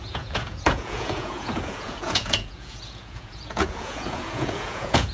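Skateboard wheels rolling back and forth on a wooden mini ramp: a steady rumble broken by four sharp clacks, about one every second and a half, as the board meets the ramp's transitions and coping.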